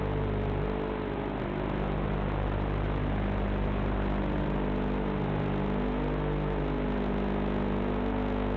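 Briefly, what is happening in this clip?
Eachine Racer 250 Pro racing quadcopter's brushless motors whining, the pitch sliding and wavering with throttle.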